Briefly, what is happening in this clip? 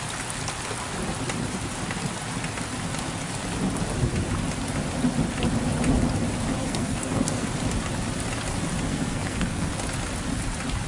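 Steady rain falling.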